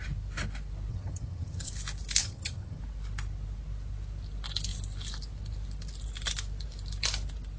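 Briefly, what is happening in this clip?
Pomegranate being broken apart by hand: irregular small crackles and snaps as the peel and pith are torn and the seeds prised loose onto a wooden cutting board, over a low steady hum.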